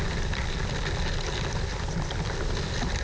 Vyzuonos, Lithuania, a bough in a river - a bough in a river
contact microphone recording. a bough fallen into the river